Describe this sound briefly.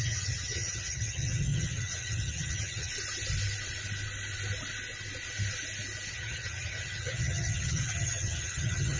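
Hot-air rework gun blowing a steady hiss of hot air onto the motherboard, with a faint steady high tone, desoldering the two shorted VRM MOSFETs.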